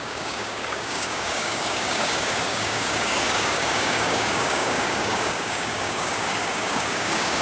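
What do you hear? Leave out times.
Small surf breaking and washing in at the water's edge, with wind across the microphone.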